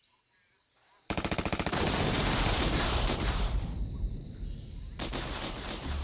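Gunfire starting suddenly about a second in: a rapid machine-gun burst, then a loud, heavy volley of shots and blasts that slowly dies away, with another burst of fire near the end.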